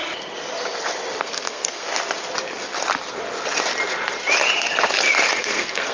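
Footsteps through forest undergrowth, with leaves and twigs rustling and crackling underfoot in an irregular pattern. A thin, high, steady whistling tone joins in for the last couple of seconds.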